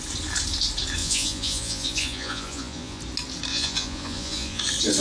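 Metal spoon stirring thin sauce in a ceramic bowl: the liquid swishes and the spoon scrapes, with two sharp clinks of spoon against the bowl a little past halfway.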